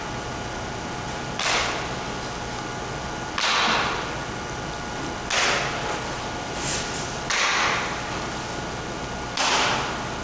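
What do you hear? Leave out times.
Body percussion: open-hand slaps on the chest and body, each ringing briefly off the hard room.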